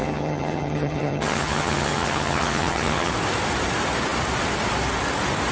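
Heavy rainstorm and rushing floodwater: a loud, steady rush of noise that turns brighter and hissier about one and a half seconds in.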